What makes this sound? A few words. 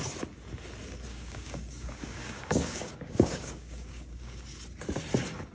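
cornstarch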